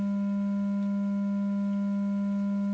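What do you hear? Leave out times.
A steady hum: one low, unchanging tone with fainter higher tones above it.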